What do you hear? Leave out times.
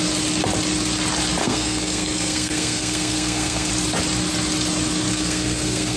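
Food sizzling quietly in a pan, with a steady low hum underneath. A few light clicks and knocks come through.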